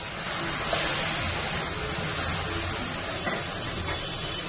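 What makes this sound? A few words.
frying food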